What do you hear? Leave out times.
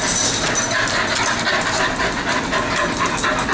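A Carolina Dog and a collie play-fighting, panting fast and hard, with a run of short clicks and scuffles as they grab at each other.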